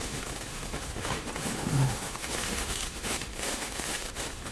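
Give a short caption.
Clear plastic packaging bag crinkling and crackling as it is handled and opened.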